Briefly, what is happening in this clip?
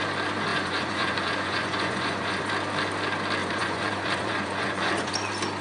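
Drill press running, a twist drill cutting through a steel plate held in a vise: a steady motor hum with fine crackling from the cut.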